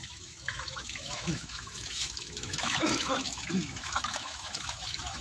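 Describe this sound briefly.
Water splashing and trickling at the pond's edge.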